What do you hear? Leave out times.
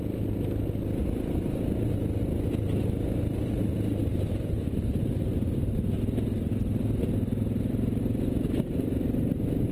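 Dual-sport motorcycle riding along a gravel trail.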